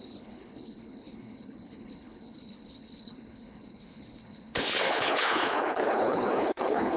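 A single gunshot fired at a buck: one sudden sharp crack about three-quarters of the way in, followed by a long rolling echo that fades over the next couple of seconds. Before and under it runs a steady high insect buzz.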